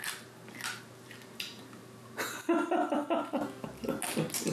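Dry spaghetti-stick bristles of an edible hairbrush crunching and snapping between the teeth: a few sharp crisp bites in the first couple of seconds. A person's vocal sounds follow from about halfway.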